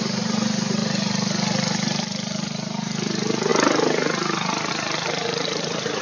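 A motor engine running steadily at idle, a low even hum, swelling briefly about three and a half seconds in.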